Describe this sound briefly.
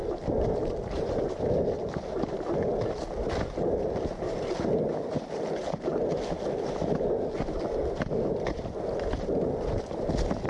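Footsteps walking on a trail of dry leaves and stones, with irregular low thumps from the handheld camera and a loud, steady rushing noise throughout.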